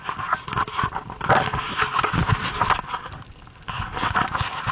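Skis scraping and chattering over packed snow, heard close through a helmet-mounted camera: a rough, irregular rasping that eases briefly a little past the middle and cuts off suddenly at the end.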